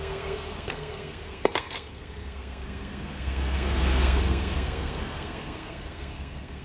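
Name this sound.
watch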